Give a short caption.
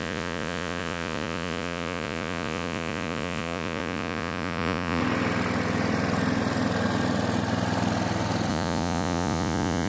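Small engine of a ride-on miniature-railway locomotive running steadily as it pulls a train of flatcars, an even mechanical hum that holds the same level throughout.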